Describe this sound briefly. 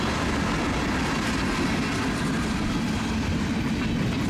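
A freight train of tank cars rolling past at close range: a steady rumble of wheels on the rails, with a few brief high-pitched squeals.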